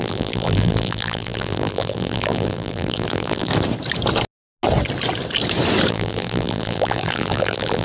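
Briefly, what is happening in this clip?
Hands sloshing and splashing through shallow muddy water, with small wet clicks and squelches, while fish are picked out of a drained paddy-field channel by hand.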